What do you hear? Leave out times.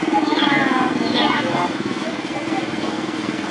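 Short, high animal calls, each sweeping downward, come singly or in quick pairs.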